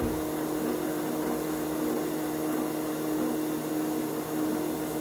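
Stepper motors of a CNC gantry with C-beam linear rails humming steadily as the axes creep: a low hum with a few fixed tones and a faint pulse repeating a couple of times a second.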